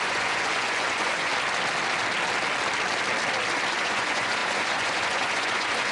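Studio audience applause, a steady even clapping from a sitcom broadcast heard through the TV audio.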